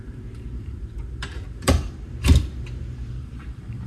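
Spray head of a spring-coil kitchen faucet being clipped back into its holder on the faucet arm: two short, sharp clicks about half a second apart, with a few faint ticks around them.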